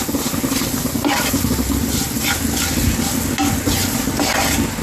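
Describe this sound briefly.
Spatula scraping and stirring frying onions and spice powders around a nonstick frying pan, in irregular strokes with light ticks against the pan, the masala sizzling in the oil underneath.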